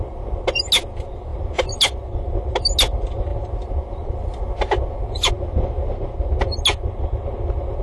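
A steady low rumble with a hum above it, broken by about a dozen sharp, irregular clicks.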